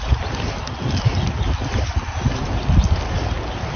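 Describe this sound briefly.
Footsteps of a person walking across a grassy yard, irregular low thuds with small clicks and rustles, over a faint low rumble.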